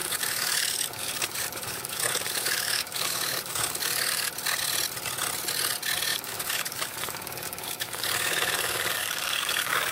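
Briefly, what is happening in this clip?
Scroll saw running steadily as its blade cuts through a board along a pattern line.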